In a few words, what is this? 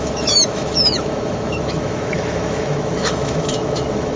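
rabbit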